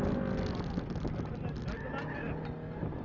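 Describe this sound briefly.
A sports car's engine revving up and down as it is driven sideways through drifts, heard from inside the open cockpit.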